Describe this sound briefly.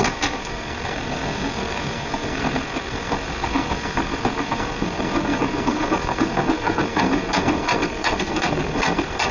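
Wire stitch on plywood boat hull panels being twisted tight with pliers.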